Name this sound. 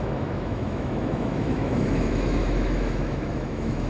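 ambient noise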